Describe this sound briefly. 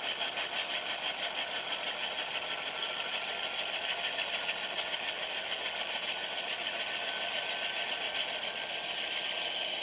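ESU LokSound decoder's GE Dash 9 diesel prime-mover sound played through an ESU 50348 18x35 passive-radiator speaker in an HO-scale model, running steadily.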